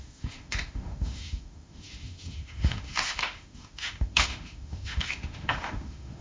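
Tarot cards being gathered off a cloth-covered table and shuffled: a series of faint, short papery swishes and slaps, about ten of them, irregularly spaced.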